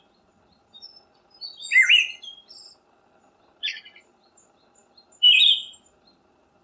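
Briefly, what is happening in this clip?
Male Siberian thrush singing.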